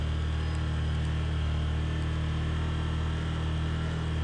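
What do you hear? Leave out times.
Side-by-side UTV's engine running at a steady speed as it drives along, a constant low hum.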